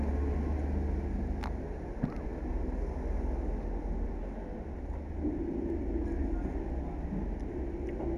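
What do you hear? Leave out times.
Small eatery ambience picked up by a table-top camera microphone: a steady low rumble, muffled background voices, and a few short clinks of a spoon against a bowl.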